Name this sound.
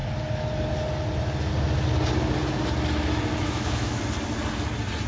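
freight train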